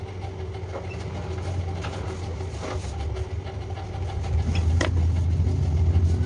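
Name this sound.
motor hum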